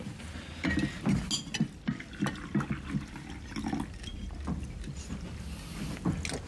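Tableware at a breakfast table: an irregular series of small clinks, taps and knocks of cutlery, cups and plates being handled.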